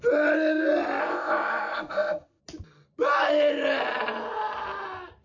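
A man's loud wailing cry of grief, given twice: two long drawn-out wails of about two seconds each, with a short break between them.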